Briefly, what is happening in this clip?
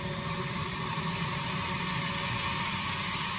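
A-10 Thunderbolt II's twin TF34 turbofan engines running at low taxi power: a steady jet rush and whine over a low rumble.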